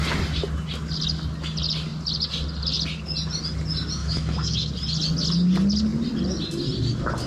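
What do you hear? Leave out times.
Small birds chirping in rapid repeated calls.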